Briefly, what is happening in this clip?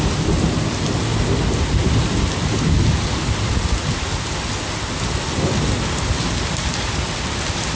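Steady rain falling.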